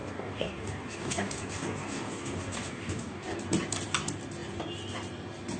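Husky puppy scampering and pouncing, its paws and claws tapping and skittering on a tiled floor in a string of quick light clicks, with a louder knock about four seconds in.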